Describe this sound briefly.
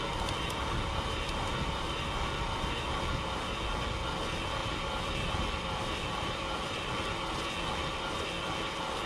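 Mountain bike rolling fast down a paved lane: wind rushing over the helmet-mounted camera's microphone, with the steady hum of tyres on asphalt.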